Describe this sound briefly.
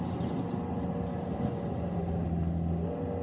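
Bobcat T190 tracked skid steer's diesel engine running under load.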